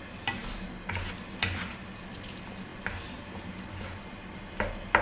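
A wooden spatula stirring chicken and vegetables in sauce in a wok, with irregular scrapes and taps against the pan over a faint sizzle.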